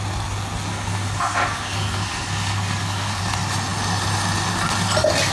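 Steady low hum with light background noise, and a single short click or knock about five seconds in.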